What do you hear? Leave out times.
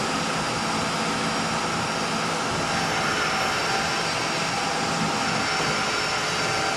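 Rear-loader garbage compactor truck running.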